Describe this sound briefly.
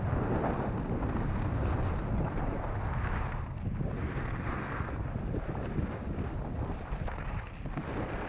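Wind buffeting the microphone of a body-worn camera during a fast downhill ski run, with skis hissing over groomed snow.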